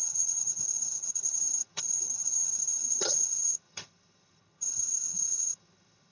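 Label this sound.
cricket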